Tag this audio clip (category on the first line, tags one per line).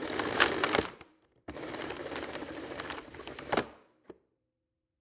Sound effects > Objects / House appliances
7000
aspirateur
cleaner
FR-AV2
Hypercardioid
MKE-600
MKE600
Powerpro
Powerpro-7000-series
Sennheiser
Shotgun-mic
Shotgun-microphone
Single-mic-mono
Tascam
Vacum
vacuum
vacuum-cleaner